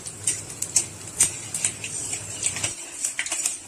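Panch phoron seeds and dried red chillies crackling and popping in hot mustard oil in a kadai while a metal spatula stirs them; the pops are sharp and irregular. A low hum under the crackle stops about three seconds in.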